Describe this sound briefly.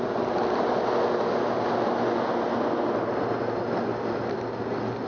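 Continuous rolling noise of a bicycle ride picked up by a camera mounted on the bike: tyre and road rumble under a faint steady hum, with a few sharp clicks and rattles from bumps in the street.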